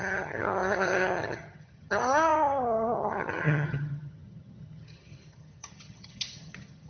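Tabby kitten making two long wavering cries while crouched over a piece of food, then a few faint clicks as it eats, with another cry starting near the end.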